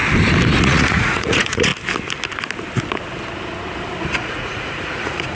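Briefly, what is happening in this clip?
Wind gusting over the microphone, with crackling buffets and low rumbles, as a road racing bicycle and a car go by.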